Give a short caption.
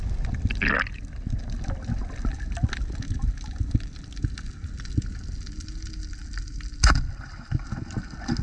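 Water gurgling and sloshing over a constant low rumble.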